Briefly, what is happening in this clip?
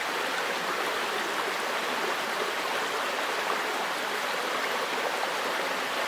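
Small rocky forest creek running, a steady rush and babble of shallow water over stones.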